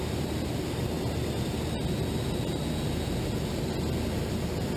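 Loud, steady rush of air and airframe noise inside a glider cockpit under aerotow, mixed with the towplane engine's drone.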